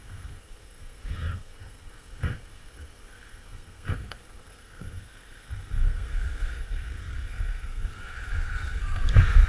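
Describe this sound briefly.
Skis sliding and scraping over wind-crusted snow, with wind rumbling on the microphone and irregular knocks as the skis hit the crust.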